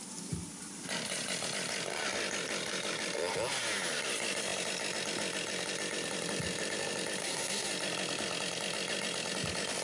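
Gasoline chainsaw running and cutting into a standing tree trunk for a felling cut. It comes in about a second in, fairly quiet and steady, with a brief louder swell about three and a half seconds in.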